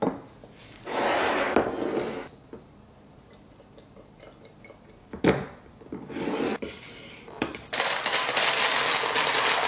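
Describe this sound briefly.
Glass jars and containers clinking and knocking as they are handled and set down, with dry foods poured into containers in several long rushing pours.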